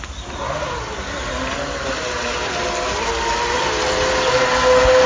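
Remote-control fishing boat's motor whining as the boat speeds back toward the shore, growing steadily louder as it approaches. Its pitch wavers for the first few seconds, then holds steady.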